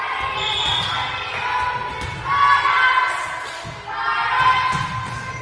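High-pitched shouts and calls from volleyball players and spectators in a gym, coming in three bursts, with occasional thuds of the ball in the echoing hall.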